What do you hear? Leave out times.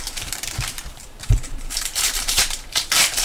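Prizm basketball trading-card packs being torn open.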